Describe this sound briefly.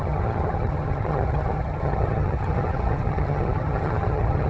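Tractor engine running steadily under way, heard from inside the cab as a constant low drone.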